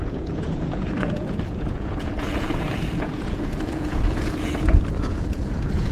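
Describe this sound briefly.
Mountain bike rolling along a dirt trail: steady tyre noise and low wind rumble on the microphone.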